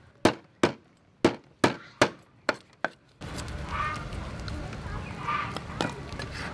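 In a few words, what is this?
fish scaler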